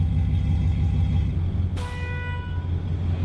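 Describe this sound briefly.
Jeep engine running steadily at low revs, a loud low hum.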